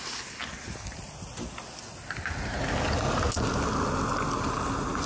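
A car driving along a street, its tyre and engine noise swelling about halfway through and then holding steady.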